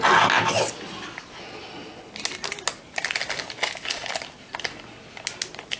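Light plastic crinkling as a small accessory packet from a model railway coach set is opened, followed by a run of light, irregular clicks of tiny plastic parts being handled on the workbench.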